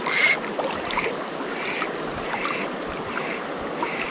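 Steady rush of river water, with a short hissing swish repeating about every 0.7 seconds, about six times; the first, about half a second in, is the loudest.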